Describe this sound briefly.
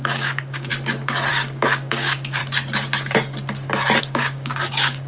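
Metal spoon stirring a thick cream, coconut and Nutella mixture in a bowl: repeated irregular scrapes and clicks of the spoon against the bowl.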